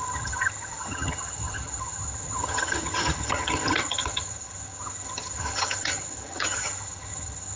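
Insects droning steadily at a high pitch, with two clusters of sharp clicks and knocks in the middle as a scope-mounted camera rig is handled and swung about. The loudest two clicks come near the end of the second cluster.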